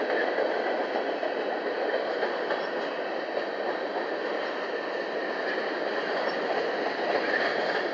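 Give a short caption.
Loaded BNSF grain train of covered hopper cars rolling slowly past: a continuous noise of steel wheels on rail, with scattered faint clicks and short squeaks.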